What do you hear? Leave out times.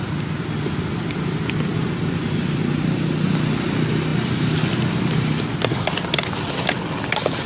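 Dry leaf litter crackling.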